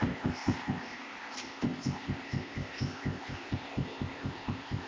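A Chinese cleaver beating slices of pork chop on a thick wooden chopping block, a rapid run of dull thuds at about four a second: the meat being pounded to tenderise and flatten it.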